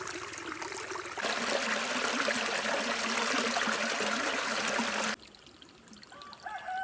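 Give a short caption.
Shallow stream trickling over rocks.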